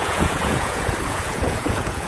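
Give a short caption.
Muddy floodwater rushing across the ground, a steady noise throughout, with wind buffeting the microphone in a few low thumps.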